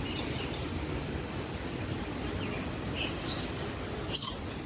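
Scattered short, high bird chirps and calls in an aviary over a steady background hiss, with one loud, sharp, harsh sound about four seconds in.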